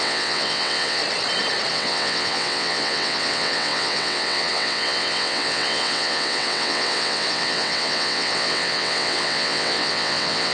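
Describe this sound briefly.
Insects chirring steadily: a fast, even high pulsing over a continuous buzz.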